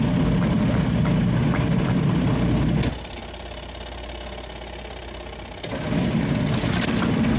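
Panda portable twin-tub washing machine's wash motor churning clothes in water, stopping about two and a half seconds in and starting again three seconds later, as the wash swishes the load back and forth.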